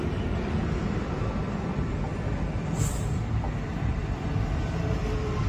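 Electric local train (EMU) running along the platform, a steady rumble of wheels on the rails, with a brief high hiss about three seconds in.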